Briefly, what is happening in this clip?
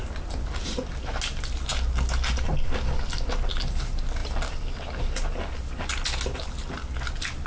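Close-miked chewing and biting of a spicy seafood stew and rice: a steady run of small wet clicks, smacks and soft crunches.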